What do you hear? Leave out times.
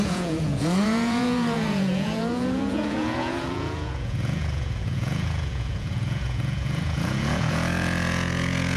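Motorcycle engines revving and accelerating in eighth-mile sprint heats, the pitch climbing and falling as the bikes rev up and pull away, over a steady engine drone.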